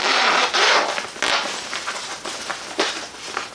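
Fabric dog bed cover rustling and rubbing as a slab of foam is pushed into it, with one sharp click or knock about a second in.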